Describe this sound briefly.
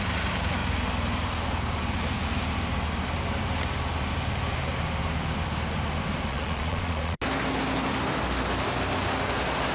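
Steady motorway traffic noise: cars passing at speed on a highway, with a constant low rumble.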